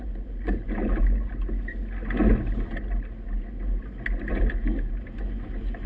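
Wind buffeting a small camera microphone over choppy river water, with waves slapping and sloshing against a boat's hull in surges about every two seconds.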